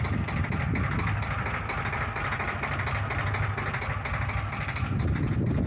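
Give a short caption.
Fishing boat's engine running steadily at sea.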